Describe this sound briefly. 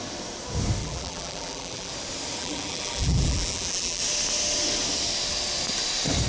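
A canister vacuum cleaner running.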